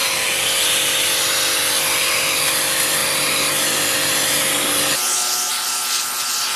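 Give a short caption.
Pressure washer jet hissing steadily against a laptop's lid, over the steady hum of the washer's motor.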